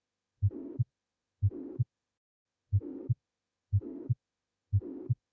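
Heart sounds of mitral regurgitation: about one beat a second, each a low first heart sound followed by a pansystolic murmur that runs right up to a low second heart sound.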